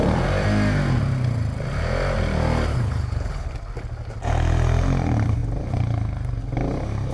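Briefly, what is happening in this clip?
Dual-sport motorcycle engines revving up and down in repeated bursts of throttle while climbing a steep rocky trail, with loose rock clattering and scraping under the tyres.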